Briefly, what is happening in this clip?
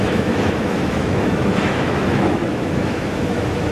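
Paris Métro trains running through a station: steady wheel-on-rail rumble with the whine of the traction motors.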